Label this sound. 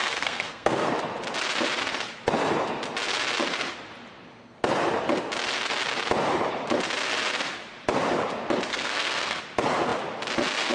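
fireworks cake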